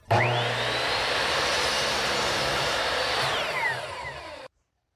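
Ryobi sliding miter saw motor spinning up with a rising whine, cutting through a plywood strip, then winding down with a falling whine. The sound cuts off suddenly near the end.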